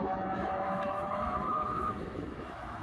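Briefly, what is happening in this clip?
Tuned V8 track cars at full throttle: a white S550 Mustang GT's 5.0 V8 with Borla exhaust rises in pitch and gets louder as it accelerates close past, with a rush of tyre noise, alongside a straight-piped E39 M5's V8 running with it.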